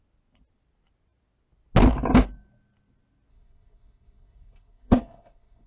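Shotgun shots, picked up by a camera mounted on the gun. Two shots come in quick succession about one and a half seconds in, then a single shot about five seconds in.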